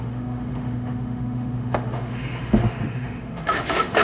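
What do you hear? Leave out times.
Dishes, cups and utensils clattering on a kitchen counter.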